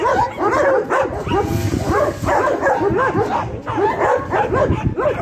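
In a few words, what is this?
dog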